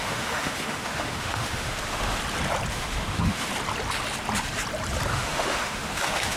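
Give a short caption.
Small waves lapping on a gravel shore in a steady wash of water and wind noise.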